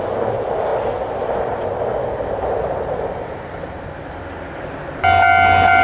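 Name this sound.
diesel train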